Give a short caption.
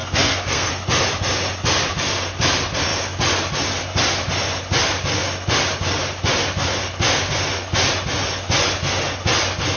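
Steam locomotive C11 207 standing at the platform.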